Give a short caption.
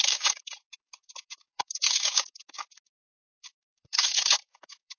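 Pokémon trading cards sliding against each other as they are moved one by one from the back of a hand-held stack to the front.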